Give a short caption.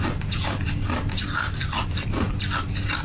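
A person biting and chewing hard ice: a dense, continuous run of crisp crunches and cracks as the chunks break between the teeth.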